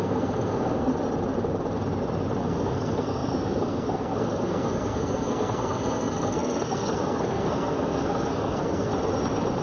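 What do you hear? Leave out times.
Sikorsky S-64 Skycrane heavy-lift helicopter hovering low overhead while it draws water into its tank through a hanging snorkel. Loud, steady rotor and twin-turbine noise with a high, slightly wavering turbine whine.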